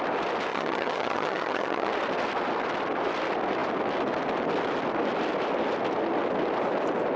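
Strong wind blowing, a steady even rush with no breaks.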